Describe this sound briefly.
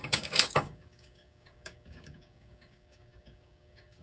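Small metal hand tools clinking and tapping as pliers are taken up and fitted onto a clock movement's knob shafts.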